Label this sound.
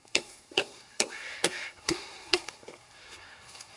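hammer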